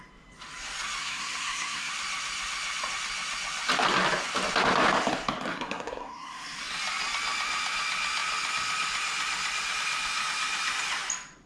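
Electric motors of a Lego Technic Liebherr 9800 excavator whirring steadily as the bucket tips. About three and a half seconds in there is a loud two-second clatter of plastic ping-pong balls dropping into a Lego dump truck's bed, some bouncing onto the wooden floor. The motors then whir again as the arm swings back, and cut off abruptly near the end.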